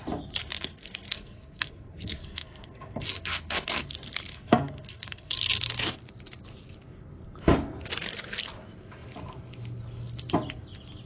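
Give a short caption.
Plastic protective film and tape being peeled off a trim piece and crumpled in the hand: many sharp crackles and snaps.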